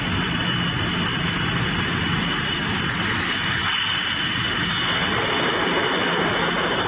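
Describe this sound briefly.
Steady factory machinery noise from an automatic de-palletizer and its chain conveyors running, with a constant high-pitched whine over the hiss.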